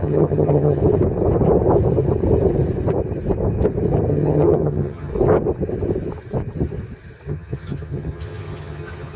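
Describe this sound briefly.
Wind buffeting the camera microphone.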